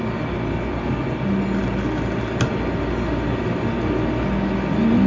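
Small electric motor of a tumbler cup turner running with a steady low whir, with one faint click about two and a half seconds in.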